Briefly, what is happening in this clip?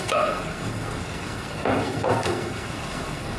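Rajma (kidney-bean) curry sizzling in a nonstick pan as water is poured in and stirred with a silicone spatula, with a few light knocks on the pan.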